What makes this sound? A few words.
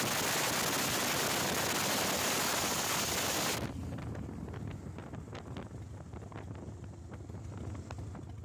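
motorcycle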